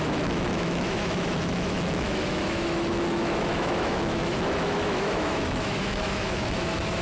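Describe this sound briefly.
Drone's electric motors and propellers whirring, picked up close by its own onboard camera: a loud, steady whirr with several tones that drift up and down in pitch as the motor speeds change.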